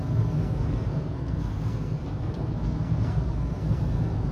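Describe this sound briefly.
Steady low rumble of a vehicle driving along, engine and road noise.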